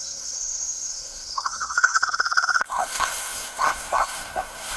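Insects chirping steadily in a woodland ambience, joined by a fast pulsing trill about two seconds in. A little under three seconds in, the ambience cuts to a different one with a run of short, high, squeaky calls from young big-cat cubs.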